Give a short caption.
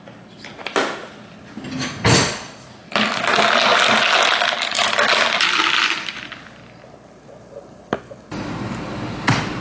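Kitchen clatter: dishes and utensils clinking and knocking.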